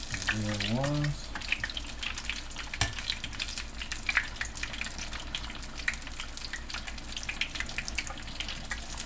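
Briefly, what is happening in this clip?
Egg rolls deep-frying in hot oil: a steady sizzle full of dense, irregular crackling pops.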